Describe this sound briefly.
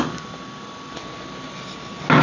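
Wooden spoon stirring thick, thickening brigadeiro in a nonstick pan, scraping the bottom and knocking against the pan.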